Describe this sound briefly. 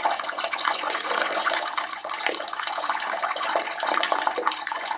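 A man urinating into a toilet bowl.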